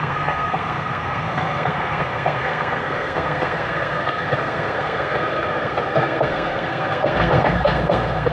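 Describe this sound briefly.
A train running on the line.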